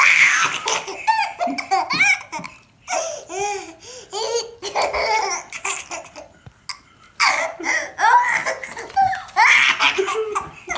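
A baby laughing hard in repeated bursts of giggles, with a pause of about a second and a half midway.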